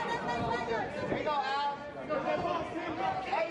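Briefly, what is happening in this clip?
Crowd of fight spectators talking and calling out over one another, several voices at once, in a large hall.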